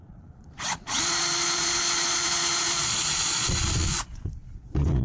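Cordless drill boring a hole through a black plastic doorbell angle-mount wedge: a short blip of the trigger, then the drill runs steadily for about three seconds with a level whine and stops. A few low knocks follow near the end.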